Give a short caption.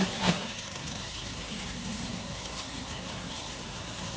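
Zenoah SR110-1 11-horsepower engine chipper-shredder running steadily.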